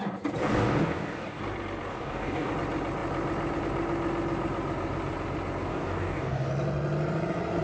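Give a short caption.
Case MX135 tractor's diesel engine running as the tractor drives along.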